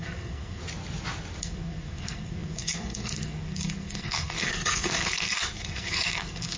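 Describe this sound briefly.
Gold foil wrapper being peeled and torn off a cone-shaped candy on a stick, with irregular crinkling and crackling throughout.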